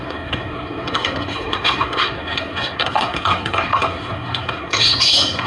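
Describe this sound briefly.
A metal spoon scraping and tapping as it scoops thick Greek yogurt out of a plastic cup into a ceramic bowl: a run of small irregular clicks and scrapes.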